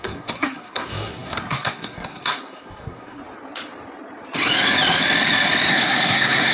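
Plastic clicks and knocks as the food processor's lid and feed tube are fitted and locked, then about two-thirds of the way in the motor starts with a brief rising whine and runs steadily, its blade chopping raw chicken, potato and greens.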